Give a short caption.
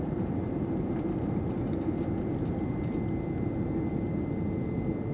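Airbus A320 cabin noise on approach to landing, heard inside the cabin by the wing: a steady drone of the engines and airflow, with a thin, high steady whine over it.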